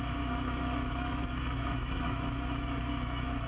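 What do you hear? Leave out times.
1995 Honda Foreman ATV's single-cylinder four-stroke engine running steadily under way at a cruising pace, its pitch drifting slightly up and down.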